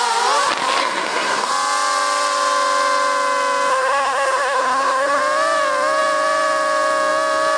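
Quadcopter drone's motors and propellers whining close to the microphone: a steady hum of several tones at once. About half a second in, the pitch wavers and shifts for a second with a rush of noise as the drone changes speed, then holds steady again, rising and dipping slightly about two thirds of the way through.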